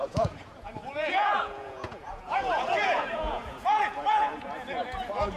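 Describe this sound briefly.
Men shouting in Serbian across a football pitch, several voices calling out in overlapping bursts.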